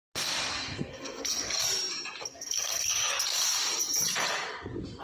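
Steel lifting chains rattling and clinking in several bursts as they are handled around a stack of steel sheets, over a faint steady high whine.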